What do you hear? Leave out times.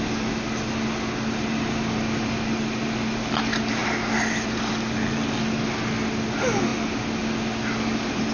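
A steady low mechanical hum, with a few isolated sharp clicks.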